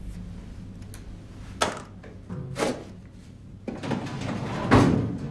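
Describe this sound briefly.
Office desk drawer being handled: two sharp knocks.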